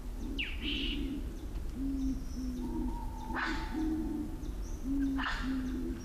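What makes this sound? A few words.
birds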